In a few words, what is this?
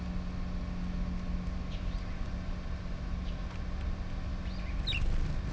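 sparrow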